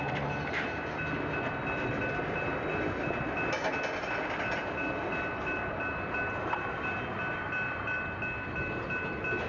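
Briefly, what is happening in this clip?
A train rolling past, wheels running on the rails with a steady rumble, and a high-pitched squeal held throughout.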